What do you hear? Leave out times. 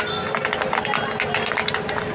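A small cashew snack pouch crinkling as fingers squeeze and turn it.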